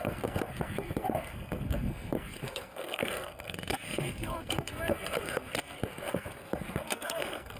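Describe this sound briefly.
Paintball markers firing in an exchange of fire: sharp pops spread irregularly, often several in quick succession, with players shouting across the field.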